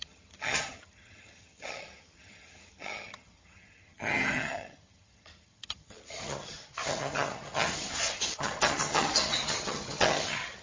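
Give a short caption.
Thuds, knocks and a slam from a staged scuffle.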